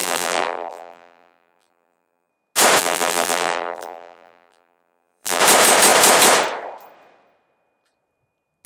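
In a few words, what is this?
rifle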